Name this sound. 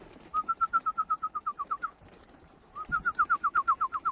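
pigeon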